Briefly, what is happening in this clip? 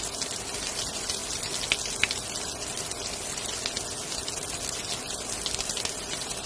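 Light rain falling: a steady hiss dotted with many small drop ticks.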